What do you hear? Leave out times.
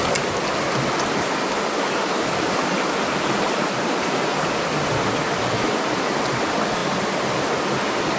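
Shallow mountain trout creek babbling over rocks, a steady rushing.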